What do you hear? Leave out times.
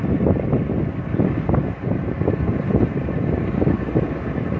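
Speedboat under way: its outboard motor running under a constant, irregular buffeting of wind on the microphone.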